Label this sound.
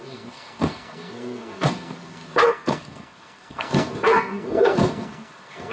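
dog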